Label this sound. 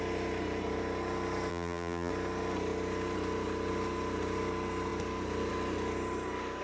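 generator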